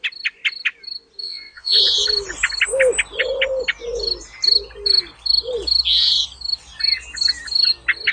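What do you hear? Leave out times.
Wild birds calling.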